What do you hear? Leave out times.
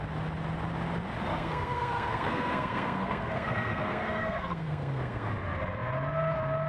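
Nissan S13 Silvia's turbocharged SR20DET inline-four: a steady engine note.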